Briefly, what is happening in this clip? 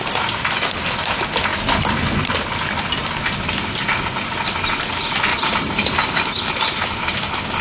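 Rain falling and dripping after a thunderstorm: a steady wash with a dense scatter of small drop hits.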